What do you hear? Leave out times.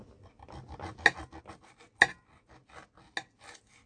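Steel knife and fork cutting a steak on an enamelware plate: a quick run of scrapes and clinks of metal on the plate.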